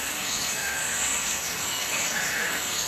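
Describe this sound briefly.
Small birds chirping over a steady hiss.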